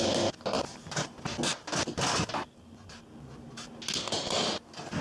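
Spirit level rubbed and shifted against an MDF picture rail and wall in short scraping strokes: several in the first couple of seconds, then another about four seconds in.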